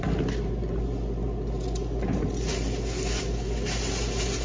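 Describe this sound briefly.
Kitchen handling sounds from hands working in a mixing bowl: a couple of sharp knocks.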